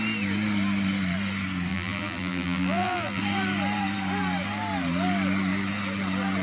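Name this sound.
off-road vehicle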